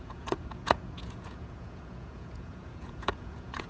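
Sticky glue slime being squeezed and pulled by hand, giving scattered small clicks and squelches: a few in the first second, then a couple more near the end.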